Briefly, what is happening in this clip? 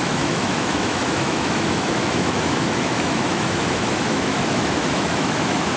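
Whitewater river rapids rushing: a loud, steady wash of water noise that does not change.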